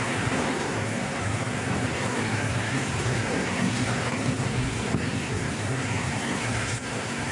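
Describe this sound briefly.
Dried snack-chip pellets deep-frying in hot oil, a steady sizzle and bubbling as they puff up into wavy chips.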